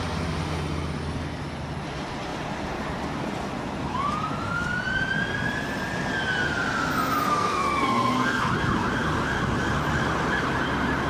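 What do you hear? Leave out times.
UK fire engine sirens.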